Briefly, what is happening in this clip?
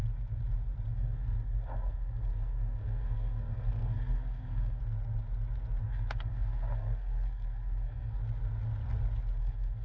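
Porsche 997's rear-mounted flat-six engine and tyre noise heard from inside the cabin while driving on a wet road: a steady low rumble.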